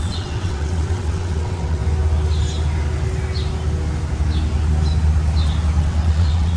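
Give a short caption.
Outdoor background: a steady low rumble.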